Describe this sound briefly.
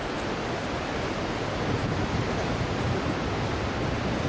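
Steady rushing of the Bhote Koshi river's rapids far down in the gorge, with some wind on the microphone.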